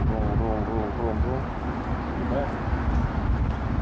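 A man's voice saying a few indistinct words in the first second and a half and once more briefly later, over a low, uneven rumble of wind on the microphone.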